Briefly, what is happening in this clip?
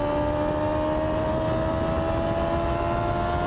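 Formula Predators PC015 single-seater race car's engine, heard onboard at speed.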